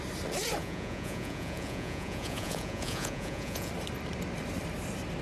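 Zipper on a fabric waist bag being pulled open in a few short zips, with a sharp click about halfway through, over a steady low hum.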